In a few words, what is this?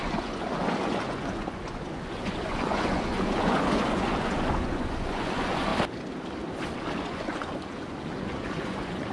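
ocean waves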